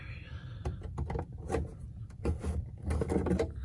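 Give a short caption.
Needle-nose pliers gripping and twisting plastic retaining clips: scattered sharp clicks and light knocks over a low steady hum.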